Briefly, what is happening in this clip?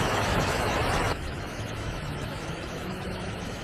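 Full-flowing waterfall, a steady rush of falling water.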